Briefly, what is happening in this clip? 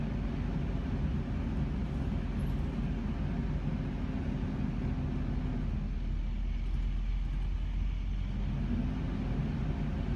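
Scania N230UB bus heard from inside its saloon: the diesel engine and running noise.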